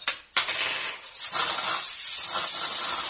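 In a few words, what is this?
aluminium foil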